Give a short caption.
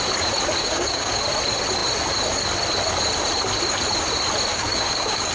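Pedernales River water running steadily, with crickets chirping in a continuous high, finely pulsing chorus over it.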